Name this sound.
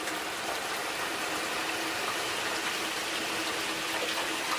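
deep frying oil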